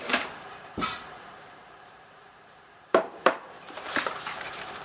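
Kitchen items being set down and handled on a countertop, among them a glass bowl. There are a handful of separate knocks, the sharpest two close together about three seconds in.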